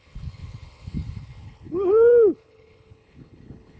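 A single short animal call about two seconds in, rising and then falling in pitch, over low rustling and wind on the microphone.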